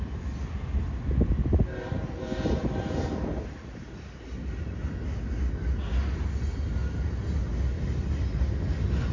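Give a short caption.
Freight train passing.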